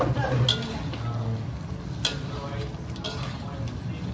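Metal spatula stirring and scraping chicken pieces in soy sauce in a steel wok, with the food sizzling as it fries. The spatula strikes the wok sharply twice.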